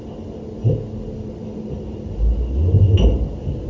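Low thudding footsteps of someone running across the floor, starting a little past halfway and growing louder, with a single thump about a second in and a sharp click near the end.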